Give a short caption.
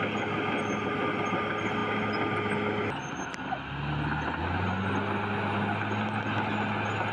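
Caterpillar D6R XL crawler bulldozer's diesel engine running steadily at high revs.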